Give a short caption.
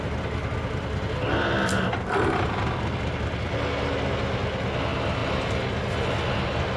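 Ural truck with a hydraulic log-loading crane.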